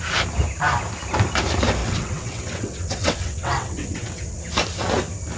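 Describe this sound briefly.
Irregular scrapes and knocks of manual work with hand tools, over a steady high-pitched insect drone.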